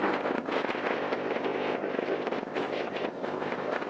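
Radio scanner static: a steady, flickering rushing hiss between transmissions, with no engine tone in it.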